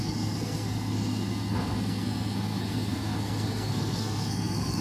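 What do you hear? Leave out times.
Hitachi crawler excavator's diesel engine running steadily while it digs, its note swelling and easing slightly with the load, with a few faint knocks.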